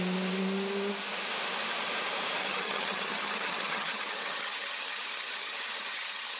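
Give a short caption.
Fairchild J44 turbojet starting.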